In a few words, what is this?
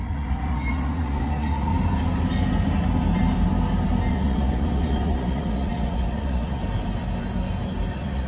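freight train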